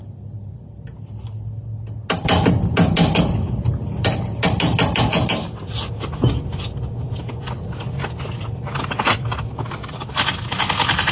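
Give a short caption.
Hand work on a truck's steer axle.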